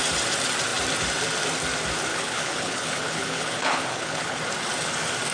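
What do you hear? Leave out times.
Seasoning liquid of water, soy sauce, mirin and sugar sizzling and bubbling in a frying pan of chicken and root vegetables as it heats up toward a boil, a steady hiss.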